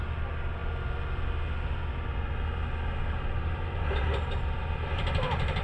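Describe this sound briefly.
Railway track-maintenance machine's engine running steadily with a low hum.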